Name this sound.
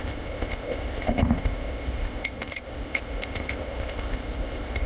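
hand tools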